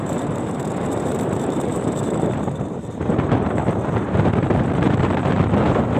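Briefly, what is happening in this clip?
Wind buffeting the microphone of a phone carried on a moving ride: a loud, even rushing noise that surges and eases.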